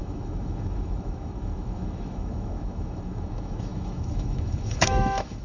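Steady road and engine rumble heard from inside a moving car, then a single short car horn blast about four and a half seconds in, lasting about half a second.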